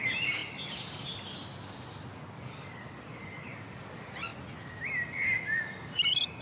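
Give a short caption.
Birdsong.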